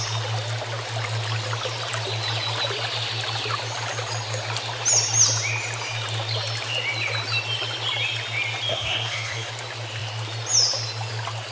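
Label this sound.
stream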